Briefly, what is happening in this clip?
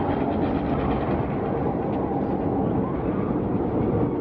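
A Giovanola hyper coaster train rumbling along its steel track as it runs through the helix.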